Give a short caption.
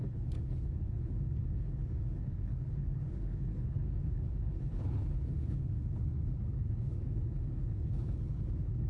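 Car driving on a rough dirt road, heard from inside the cabin: a steady, loud low rumble of engine and tyres.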